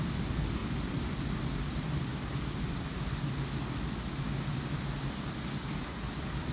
Soundscapes > Nature
STORM-Samsung Galaxy Smartphone, CU Thunderstorm, Heavy, Rain, Cicadas, Crickets Nicholas Judy TDC
Heavy thunderstorm and rain with cicadas and crickets.
cicadas, crickets, heavy, Phone-recording, rain, thunder, thunderstorm